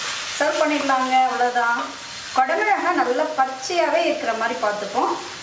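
Thick curry sizzling in an iron kadai as a wooden spatula stirs it, with a person talking over it in two stretches.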